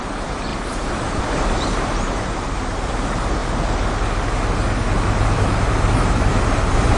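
Steady rush of a shallow stream flowing over stones and gravel, with a low rumble that swells about four and a half seconds in.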